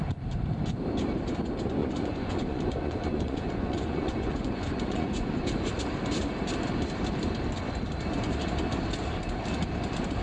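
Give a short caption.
Electro-Motive demonstrator diesel locomotives running steadily as they pull a train past, with the wheels clacking on the rails.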